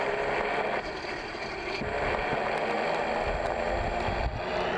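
Engine of a radio-controlled Mitsubishi Zero scale model plane running loud and steady as its propeller spins, with a low wind rumble on the microphone about three and a half seconds in.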